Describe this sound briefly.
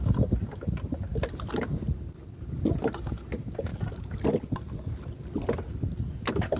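A fishing net being hauled hand over hand into a small boat: frequent short knocks and clicks of net, line and floats against the hull, over a low rumble of wind and water.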